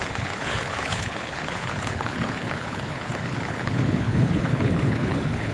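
Rain with muddy runoff water rushing down an unpaved dirt road, a steady wash of noise that grows louder and lower about three and a half seconds in. A single dull thump near the end.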